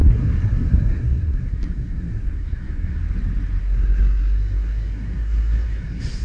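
Yamaha motorcycle engine running under wind rumble on the camera's built-in microphone, easing off as the bike slows to turn through an intersection, its steady low engine note clearer in the second half. A brief hiss near the end.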